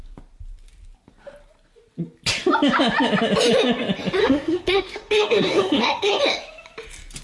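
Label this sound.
child laughing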